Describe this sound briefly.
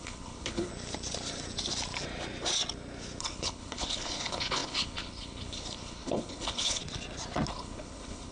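Gloved hands handling and opening a cardboard trading-card box: scattered light clicks, scrapes and rustles.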